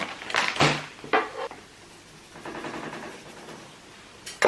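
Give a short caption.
A metal spoon knocking sharply against a frying pan several times as brown sugar is tapped off onto chopped tomatoes.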